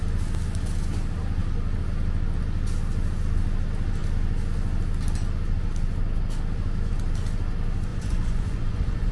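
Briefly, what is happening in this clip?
A steady low mechanical hum with a constant low drone, and faint voices underneath.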